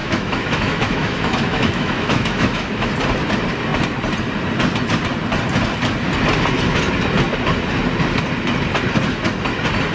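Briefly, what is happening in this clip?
Steady running noise of a train in motion, a continuous rumble with dense clatter from the wheels on the track.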